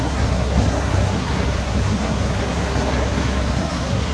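Passenger boat under way: a steady low engine rumble with the even rush of churning water from the wake and wind.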